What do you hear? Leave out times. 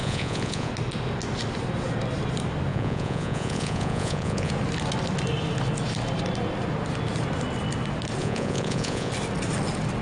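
A sheet of paper rustling and crackling as it is folded and pressed flat by hand, with irregular small crinkles and clicks throughout.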